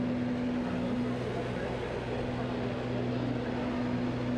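Steady low hum and rushing noise from a diesel train's engine running at the station, with voices in the background.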